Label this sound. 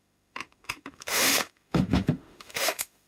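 drill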